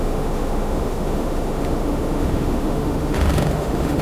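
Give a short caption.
Wingbeats of small birds flying onto and off a seed feeder.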